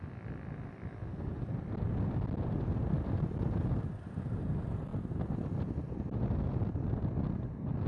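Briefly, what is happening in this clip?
Road traffic and wind noise on a bicycle-mounted camera's microphone.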